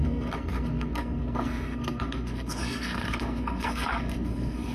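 Picture book pages being handled and turned: a few soft paper rustles and flicks, the loudest about four seconds in.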